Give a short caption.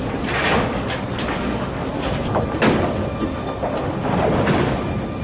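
Sawmill lumber conveyor and lugged chain transfer running, a steady loud mechanical rattle and clatter with several sharp knocks as boards are moved along.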